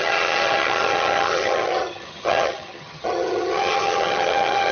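Multi-toned train whistle sounding a chord: a long blast, a short toot, then another long blast, each sliding up slightly in pitch as it starts.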